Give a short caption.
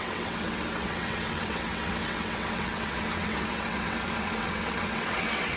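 CNC milling machine spindle driving a half-inch end mill at 4,000 RPM on an adaptive clearing pass through aluminum plate, with flood coolant spraying over the cut.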